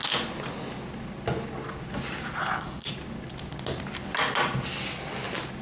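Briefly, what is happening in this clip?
Plastic Lego pieces clicking and tapping as they are pressed together by hand and set down on a wooden table: a string of short, sharp clicks.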